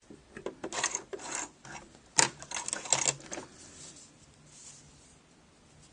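Sewing machine clicking and clattering irregularly for about three and a half seconds, the loudest click about two and a half seconds in, then only faint room noise.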